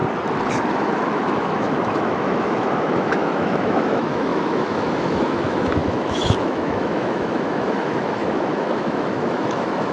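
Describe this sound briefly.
Steady rush of a fast mountain creek running over riffles and rocks.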